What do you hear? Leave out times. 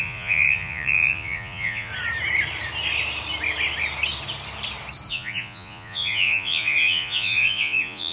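Many birds chirping and calling at once, a dense, continuous chatter of short high chirps, with a faint low hum underneath.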